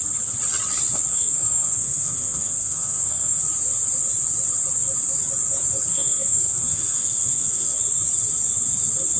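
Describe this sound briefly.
A steady, high-pitched chorus of insects such as crickets or cicadas.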